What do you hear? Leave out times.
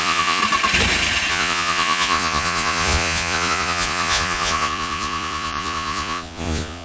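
Carburetted VW Jetta petrol engine being cranked on the starter in long bursts with pauses between them, a hard start of an engine that is flooded.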